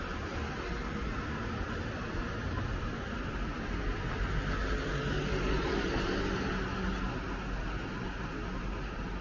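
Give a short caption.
Street traffic: steady road noise from passing vehicles.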